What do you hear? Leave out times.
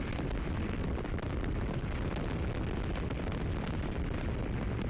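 Steady wind rush and buffeting on the microphone of a motorcycle ridden at speed: a Triumph Bonneville Bobber being opened up, its 1200 cc parallel-twin engine running underneath the wind noise.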